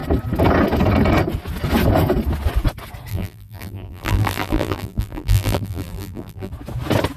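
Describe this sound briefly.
Clicks and scrapes as a copper tee fitting is worked onto copper pipe by hand.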